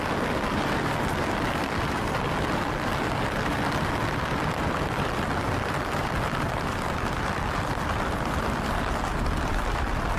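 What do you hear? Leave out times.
Steady patter of rain falling on wet paving.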